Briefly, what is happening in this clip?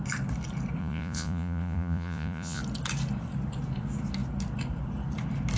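A person chewing food, with occasional light clicks of a plastic fork and spoon against a plastic food container.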